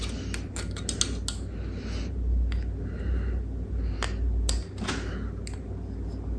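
Irregular light metallic clicks and scrapes from a small screwdriver working a piston-pin circlip into its groove in an original Mahle piston.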